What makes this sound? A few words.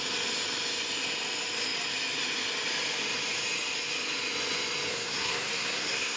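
roll forming machine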